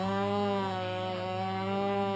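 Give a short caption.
Stihl MS661 two-stroke chainsaw with a 36-inch bar running at high revs while cutting through a large tree trunk.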